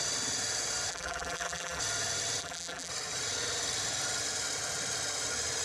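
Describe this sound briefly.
Electric drill running steadily under load, spinning a hickory dowel through a steel dowel-sizing die, whose blade is shaving the hard wood down to ramrod size.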